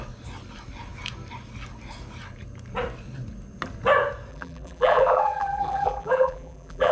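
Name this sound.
dog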